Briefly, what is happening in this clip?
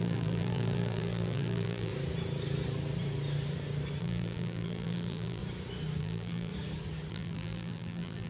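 A low, steady hum, with a continuous high-pitched insect drone over it.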